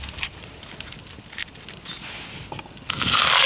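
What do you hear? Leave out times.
Small knife clicking and tapping on a wooden chopping board while shallots are peeled and halved.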